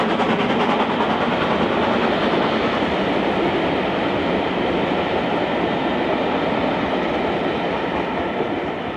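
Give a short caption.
GWR King class four-cylinder 4-6-0 steam locomotive No. 6024 King Edward I passing loudly under steam on a climbing bank.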